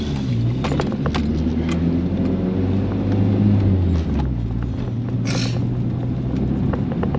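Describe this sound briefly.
Nissan Sentra B13's turbocharged 1.6-litre four-cylinder engine heard from inside the cabin as the car drives off, running on an untuned speed-density setup with no MAF sensor.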